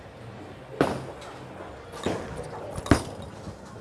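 Bowling alley noise: sharp knocks and clatter of bowling balls and pins, about one second, a little over two seconds and just after three seconds in, the last the loudest, over a steady background murmur.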